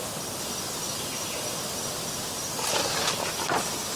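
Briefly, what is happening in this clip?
A paperback picture book being handled and its page turned.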